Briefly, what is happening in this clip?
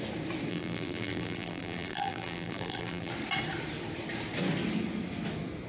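A hand squelching raw meat pieces through wet spice paste in an aluminium bowl.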